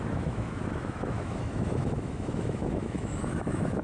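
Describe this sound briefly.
Strong wind buffeting the microphone: a loud, steady low rumble.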